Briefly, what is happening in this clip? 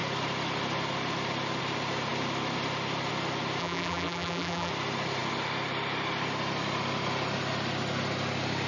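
Gasoline engine of a Lindsay 40 CFM tow-behind air compressor running steadily on its first run after its carburetor and fuel lines were cleaned.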